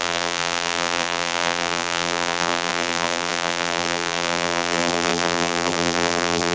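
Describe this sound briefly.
Wind rushing over the microphone of a moving 1981 Corvette C3, with the low hum of its V8 engine and the road noise underneath.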